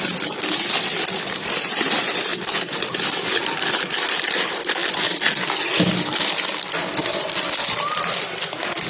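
Clear plastic bag crinkling and rustling as hands handle it and pull it off a camera, with one low thump a little past halfway.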